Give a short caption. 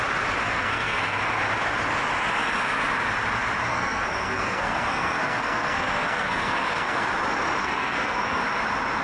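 Road traffic on a city street, with cars passing one after another, each swelling up and fading away.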